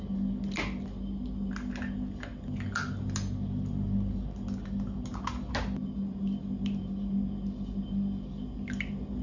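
Eggs being cracked and dropped into a bowl of milk: several sharp cracks and taps a second or two apart, the strongest about half a second in, over a steady low hum.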